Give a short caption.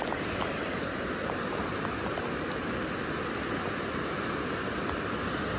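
Steady rushing of river water pouring over a low concrete dam spillway.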